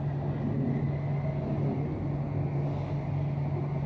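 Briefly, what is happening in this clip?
Electric Skytrain carriage heard from inside while running on the elevated track: a steady low hum and rolling rumble.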